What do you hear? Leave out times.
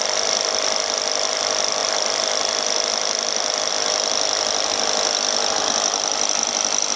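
Rotary hammer drill with a core bit running steadily as it bores through a wall.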